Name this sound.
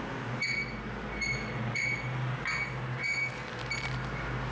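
threaded rod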